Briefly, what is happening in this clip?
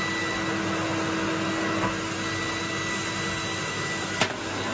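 Numatic David cylinder vacuum cleaner running steadily, a motor hum with a held whine, while its floor tool is pushed over carpet. A few light knocks sound now and then.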